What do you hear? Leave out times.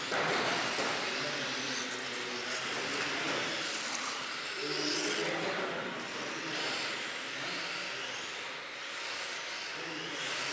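Small electric radio-controlled cars running on a carpet track, a steady motor whine and tyre noise.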